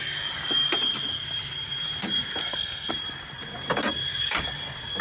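Scattered sharp knocks and clicks as someone climbs into the cockpit of an L-29 jet trainer. The loudest two come about four seconds in, half a second apart, over a steady thin high whine and a low hum.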